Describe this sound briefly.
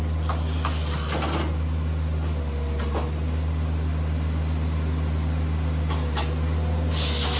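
Skid steer engine running steadily while working a Halverson HWP 120 firewood processor.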